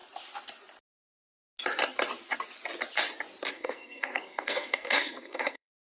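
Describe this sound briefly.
Screwdriver driving screws into a stand fan's plastic motor housing, with the housing being handled: irregular clicks, taps and scrapes.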